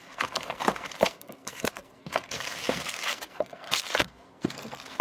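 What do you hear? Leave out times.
Clear cellophane shrink-wrap being torn and peeled off a sealed trading-card hobby box, crinkling and crackling in quick, irregular bursts with sharp crackles.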